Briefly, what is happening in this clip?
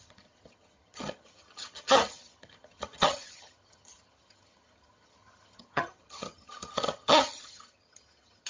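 Sped-up handling of mortise lock hardware and hand tools on a door: about a dozen scattered sharp clicks and knocks of metal parts.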